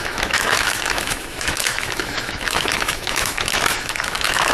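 Plastic expandable vacuum-sealer bag crinkling in irregular crackles as a whole raw chicken is pushed and slid into it by hand.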